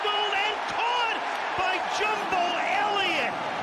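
Stadium crowd cheering loudly after a touchdown, with excited shouting voices over the roar.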